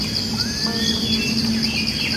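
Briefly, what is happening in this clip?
Steady, pulsing high drone of insects, with many short chirping and squeaking calls scattered over it, several arching up and down in pitch.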